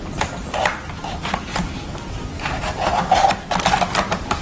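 Laptop optical drive being handled and slid into its drive bay: a run of short plastic-and-metal clicks, knocks and scraping, busiest near the end.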